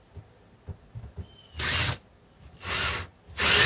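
Cordless drill run in three short bursts, about half a second each, in the second half, as a small bit starts a hole through a thin cabinet door.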